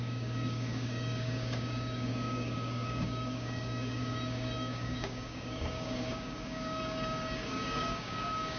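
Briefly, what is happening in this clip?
Steady mechanical drone from a parked airliner and its ground equipment on the airport apron.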